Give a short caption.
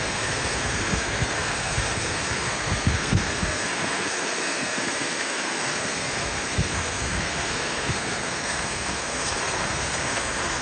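Heavy rain pouring down in a steady, dense hiss.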